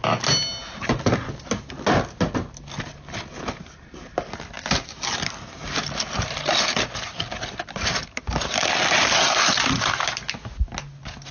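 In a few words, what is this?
cardboard box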